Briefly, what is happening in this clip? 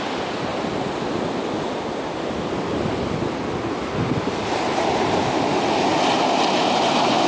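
Ocean surf breaking and washing up a sandy beach.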